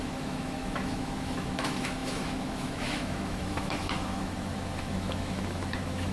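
Two kittens wrestling on a metal wire rack: scattered light clicks and scratches of claws and paws on the wires and fabric, the sharpest pair about three and a half seconds in, over a steady low hum.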